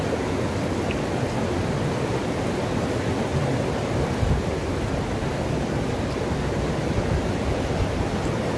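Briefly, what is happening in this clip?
Mountain river's white water pouring over rock ledges and boulders into a pool: a steady, even rush with no change.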